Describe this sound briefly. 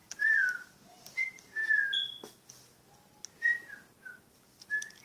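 A series of short, high whistle-like chirps, each falling in pitch, coming at uneven intervals.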